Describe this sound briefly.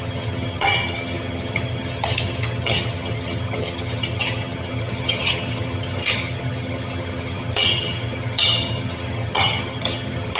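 A metal spoon clinking and scraping against a stainless steel bowl while mixing dried bitter gourd pieces with curd and pepper.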